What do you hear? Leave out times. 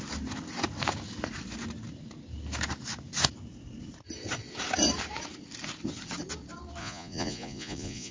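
Sheets of paper rustling and crinkling as they are handled and wrapped around a steel pipe.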